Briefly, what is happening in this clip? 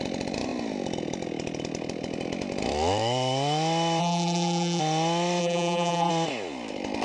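Gas chainsaw running under load in a large felling cut.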